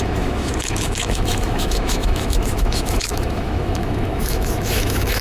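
A long knife cutting into a heavily scaled mullet snapper behind the head and along the back: irregular crunching and scraping of scales and skin, a string of short crackles, over a low steady hum.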